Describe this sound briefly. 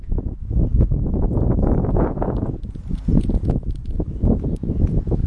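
Wind buffeting and handling noise on a handheld camera's microphone: an uneven low rumble with irregular knocks and rustles.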